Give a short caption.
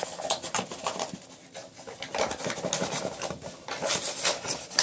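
A sheet of junk-mail paper being waggled and slid under a door over carpet, rustling and scraping in irregular bursts with pauses between.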